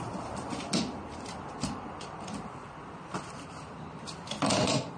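Honda CR-Z windshield wiper arm being pulled and worked off its wiper motor shaft by hand: small clicks and scrapes, a sharp click about a second in, and a louder clatter lasting under half a second near the end.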